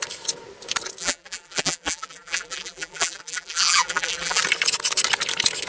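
Light clicks and scrapes of metal and plastic parts being handled as the grease-filled drive pinion is lifted out of a Yamaha T-Max 530's belt final drive and the toothed drive belt is pulled aside, with one louder scrape about three and a half seconds in.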